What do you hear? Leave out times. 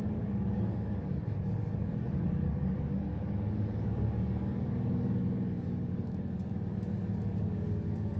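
Mercedes-Benz Citaro O530 bus's diesel engine heard from inside the cabin, revving hard as the bus accelerates with its gear held.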